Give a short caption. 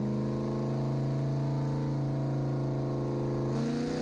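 Cammed 4.8L LS V8 with open zoomie headers, heard from inside the cab of a Chevy S-10, making a full-throttle tuning pull on a hub dyno.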